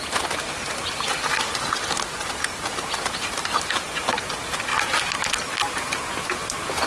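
Irregular sharp taps and patters of fish flapping inside a wet mesh keepnet lifted out of the water, the loudest about one and a half seconds in and a quick run of them around four and a half to five and a half seconds in.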